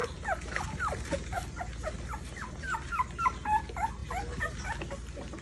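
Two-week-old rough collie puppies whimpering: many short, high squeaks, each falling in pitch, several a second, thickest about two and a half to three and a half seconds in.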